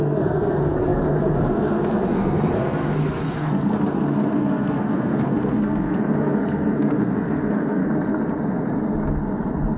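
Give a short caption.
Heng Long 1/16 M1A2 Abrams RC tank driving: its onboard sound unit plays a steady simulated tank engine over the running of its gear motors and tracks. The engine note shifts now and then as it manoeuvres.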